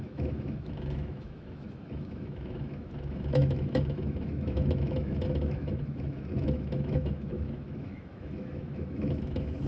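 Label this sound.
hamster wheel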